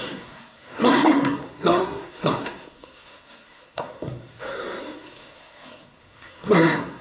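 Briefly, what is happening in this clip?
A man coughing repeatedly in irregular fits, with heavy breathing between them.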